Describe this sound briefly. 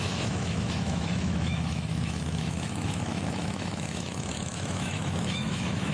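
Motorcycles riding at a steady cruise, a constant low engine rumble mixed with road and wind noise.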